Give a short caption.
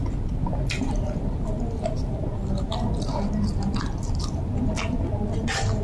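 A person chewing mouthfuls of bamboo-shoot soup vegetables and sticky rice, with scattered small mouth clicks and smacks.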